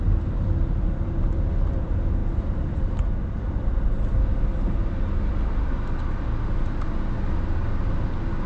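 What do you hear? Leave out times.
Car driving through city traffic: steady low rumble of engine and road noise.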